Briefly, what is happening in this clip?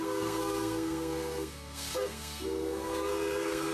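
Steam locomotive's chime whistle sounding a steady three-note chord in long blasts.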